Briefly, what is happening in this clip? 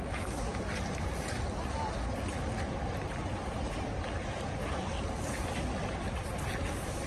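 Steady outdoor background: wind rumbling on the microphone, with faint crunching footsteps on a gravel path and distant voices.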